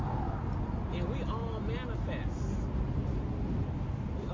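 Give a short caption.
Steady road and engine noise inside a moving car's cabin, a low rumble at highway speed.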